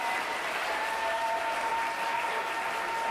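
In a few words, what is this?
applause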